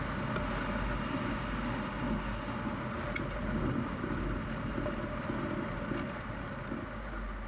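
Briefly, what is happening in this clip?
Steady rush of air over a hang glider in flight, picked up as wind noise on a camera mounted on the glider's frame.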